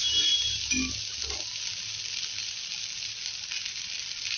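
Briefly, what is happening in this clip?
Cooked rice frying in oil in a kadhai, sizzling steadily while a steel spoon stirs it, with frequent scrapes and clinks of the spoon against the pan.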